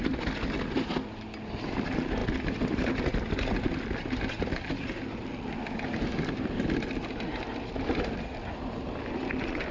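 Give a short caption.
Mountain bike riding fast down a rough dirt and stone trail: tyres rumbling over the ground and the bike clattering and knocking over bumps.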